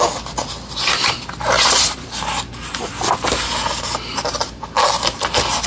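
Rustling and scraping of record sleeves being handled and shuffled by hand, with a sharp click about three seconds in.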